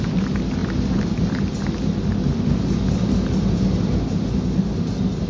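Audience applauding loudly: many hands clapping in a dense, even patter.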